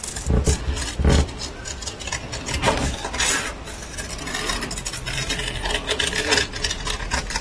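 Small scissors cutting a circle out of a paper card: a run of faint, short snips with the rustle of the card being turned in the hand.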